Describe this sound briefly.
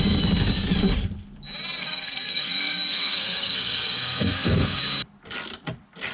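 Cordless drill running in bursts against the boat's old steering helm.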